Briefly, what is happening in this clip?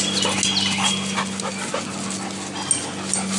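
Dogs panting and moving about on grass, with scattered small clicks and rustles.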